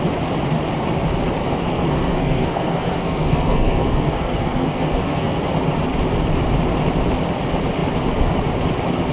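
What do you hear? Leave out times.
A small cascade on a rocky stream, water pouring over the rocks and splashing steadily into a pool below.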